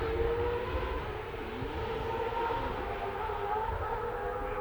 Jacksons Ln, Scarborough, UK - olivers mount road racing 2021 ...
bob smith spring cup ... F2 sidecars qualifying ... luhd pm-01 mics to zoom h5 ...